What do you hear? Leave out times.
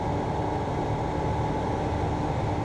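Rotax engine and propeller of a Land Africa ultralight running steadily in cruise flight, heard from inside the cockpit with rushing air noise. The pitch holds constant throughout.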